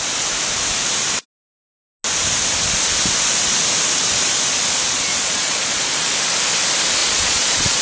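Steady, even hiss, strongest in the high range, with no distinct events. About a second in it cuts to dead silence for under a second, then resumes unchanged.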